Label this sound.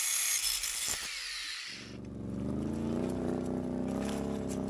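ATV engine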